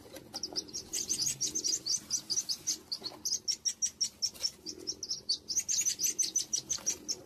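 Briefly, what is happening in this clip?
A brood of ducklings peeping: many short, high peeps in quick, overlapping runs, with brief pauses between the runs.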